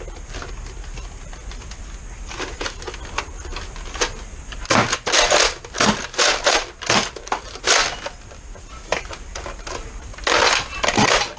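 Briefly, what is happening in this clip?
Plastic Nerf blasters being handled and worked: quick clusters of sharp clicks and clacks.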